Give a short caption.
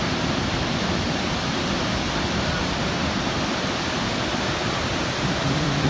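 Steady, unbroken rushing of a large waterfall, Niagara's American Falls.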